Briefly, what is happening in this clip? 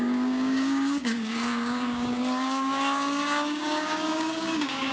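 GT3 race car engine at full throttle.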